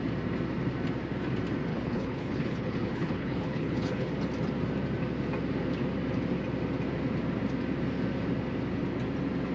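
Tractor running steadily: an even engine rumble with a rattling clatter.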